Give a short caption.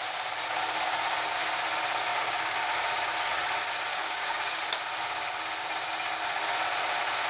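Sawmill band saw running and cutting lengthwise through a log into planks: a loud, steady noise of the blade and wood with no break.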